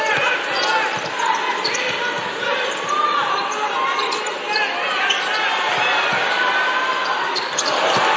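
Basketball game sound: the ball being dribbled on a hardwood court, sneakers squeaking as players cut, and the voices of the crowd and players over a steady crowd murmur.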